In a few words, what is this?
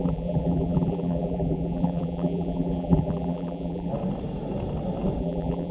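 players' voices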